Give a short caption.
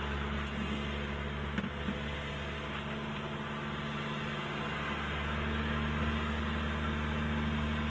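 Steady engine drone with a strong low hum.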